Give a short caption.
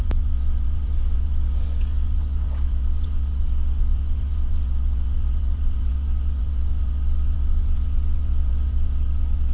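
Steady low electrical hum with a stack of evenly spaced overtones, unchanging throughout.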